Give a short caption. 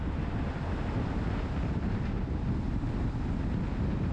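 BMW R 1150 R's air-cooled boxer twin running on the road.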